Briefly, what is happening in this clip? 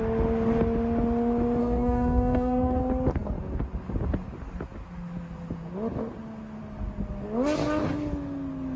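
Car engine pulling under acceleration, heard from inside a moving car over road rumble.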